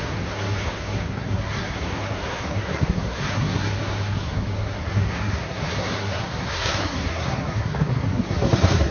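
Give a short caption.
Wind buffeting the microphone and sea water rushing past the hull of a boat under way.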